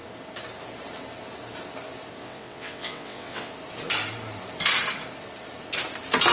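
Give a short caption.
Metal clinking and scraping on a large hand-forged steel frying pan: several short knocks spread out.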